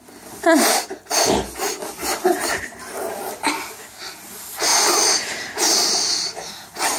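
A small child blowing hard at a plastic ball on a tabletop: a series of short breathy puffs, with a longer blow about four and a half seconds in.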